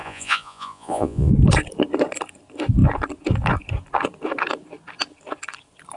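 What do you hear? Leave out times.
Close-miked biting and chewing of a craquelin-topped cream puff: crisp crunches of the crumbly topping mixed with soft, wet chewing of the cream-filled choux pastry, in irregular bursts with several heavier bites.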